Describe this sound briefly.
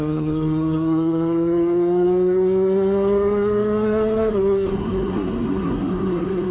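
BMW S1000XR's inline-four engine under way.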